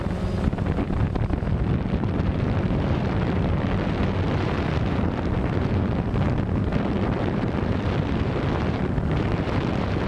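Steady rushing noise, like wind buffeting the microphone.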